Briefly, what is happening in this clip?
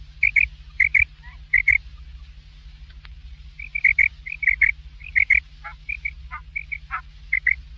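Quail calling: short, clipped, fairly high notes, given singly and in quick runs of two or three.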